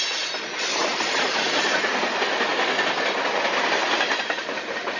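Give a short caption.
Freight train of tank cars and gondolas rolling past close by, a dense steady roar of steel wheels on rail.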